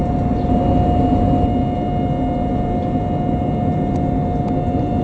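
Steady electrical hum with a constant whine from a parked Tobu 800-series electric train's auxiliary equipment, running at standstill over low background noise.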